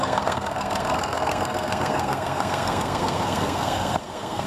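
A fishing boat's diesel engine runs steadily, chugging under a wash of sea noise. The sound dips briefly near the end.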